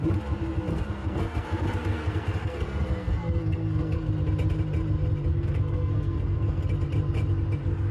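Starter cranking the flooded two-stroke triple of a Yamaha GP1200R personal watercraft over with the spark plugs out: a steady, fast-pulsing mechanical drone. It is pumping water out of the cylinders, which leaves the stern as mist.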